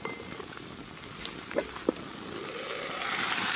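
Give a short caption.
Campfire crackling around a cast-iron Dutch oven.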